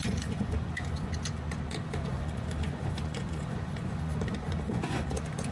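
Screwdriver backing out a small mounting screw from a rotisserie spit motor, giving scattered light metallic clicks and scrapes over a low steady hum.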